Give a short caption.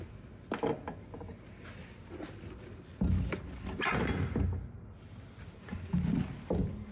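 About half a dozen irregular thunks and rustles as a cut-open air suspension strut (shock absorber with its rubber air spring) is pressed and shifted by hand on a paper-covered bench.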